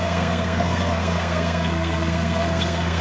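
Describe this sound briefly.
Komatsu D60P bulldozer's diesel engine running steadily under load as the blade pushes a heap of soil.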